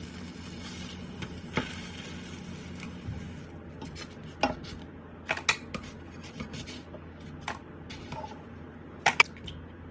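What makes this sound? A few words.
frying pan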